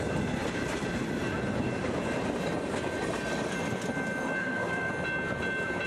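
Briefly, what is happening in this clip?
Freight train of tank cars and boxcars rolling past close by: a loud, steady rumble and clatter of steel wheels on the rails, with thin, steady high-pitched tones running through it.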